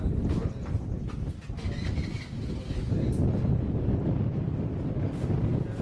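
Wind rumbling steadily on the camera microphone, with a few faint ticks.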